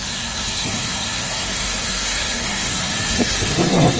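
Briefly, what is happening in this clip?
Farm machinery working in a straw field: an engine running with a dense, steady mechanical clatter.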